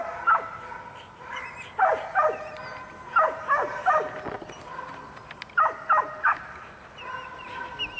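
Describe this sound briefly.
Dog barking in repeated bursts of several quick barks, with short pauses between the bursts.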